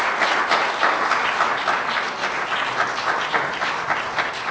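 Audience applauding, a dense round of many hands clapping that slowly eases toward the end.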